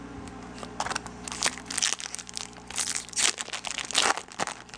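Foil wrapper of a Bowman Chrome trading-card pack being torn open and crinkled by hand: a run of irregular crackles starting about a second in.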